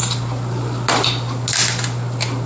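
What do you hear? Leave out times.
Crab leg shells being cracked and snapped apart by hand, with the pick of a metal fork clicking against the shell: about eight short, sharp cracks at uneven intervals.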